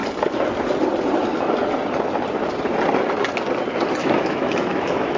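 Hard plastic wheels of a toy dump truck rolling over a rough asphalt driveway as a toddler pushes it: a steady gritty rattle with many small clicks.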